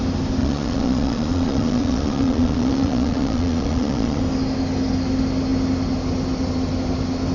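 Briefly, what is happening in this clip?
Hyundai crawler excavator's diesel engine running at a steady pitch while the machine swings a concrete bucket slung from its arm.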